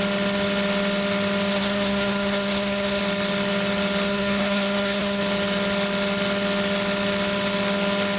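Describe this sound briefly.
Steady electrical hum of several fixed tones over an even hiss, the background noise of a nest camera's audio feed.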